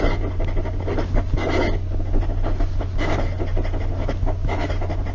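Fine steel Schmidt nib of a brass pocket fountain pen scratching across notebook paper in quick writing strokes, a burst about every one and a half seconds, over a low steady hum.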